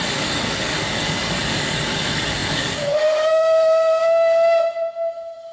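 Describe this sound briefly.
Beyer Peacock 2-4-0 narrow-gauge steam tank locomotive standing with steam escaping in a steady, loud hiss.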